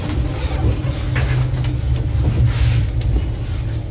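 Inside a CrossCountry HST passenger coach running slowly into a station: a steady low rumble of wheels and running gear on the track, with scattered light clicks and knocks.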